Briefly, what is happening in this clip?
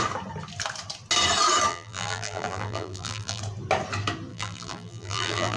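Steel ladle stirring thick dal in an aluminium pressure-cooker pot, clinking and scraping against the metal sides.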